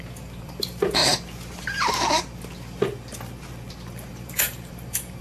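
A baby eating puréed carrots off a spoon: a few sharp clicks and short wet mouth sounds, with a brief louder mouth noise a little after one and a half seconds in.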